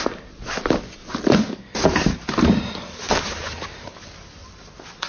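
Rustling and soft knocks of an inflatable boat's floor panel, plastic wrapping and cardboard box being handled, in irregular strokes, quieter for about a second near the end before a last loud rustle.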